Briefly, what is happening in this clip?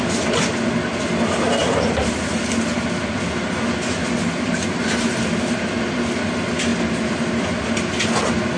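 Steady hum and hiss of a kitchen while a lidded wok cooks over a lit gas burner.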